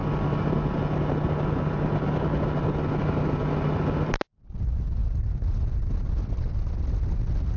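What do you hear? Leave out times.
Boat's two-stroke outboard running at speed, a steady hum under rushing wind on a clip-on wireless mic.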